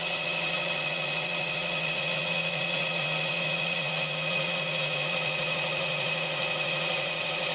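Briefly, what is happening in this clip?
Electric drill spinning a modified distributor shaft to drive an engine's oil pump, priming a rebuilt engine with oil before its first start.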